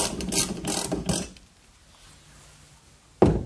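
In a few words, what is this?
ratchet screwdriver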